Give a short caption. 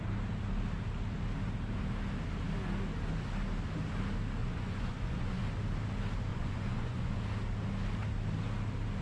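Garinko-go II sightseeing ship's engine running with a steady low hum, over the wash of its wake churning through loose drift ice.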